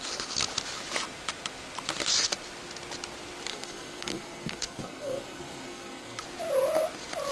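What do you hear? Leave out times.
Domestic cat making several short calls that rise and fall in pitch, in two clusters.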